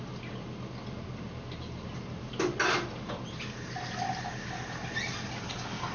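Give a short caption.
Aquarium filter running: water trickling and splashing steadily into the tank over a low steady hum.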